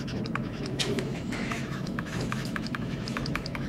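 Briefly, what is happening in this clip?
Stylus writing on a tablet screen: a long run of small scratches and taps as the words are handwritten, over a faint steady hum.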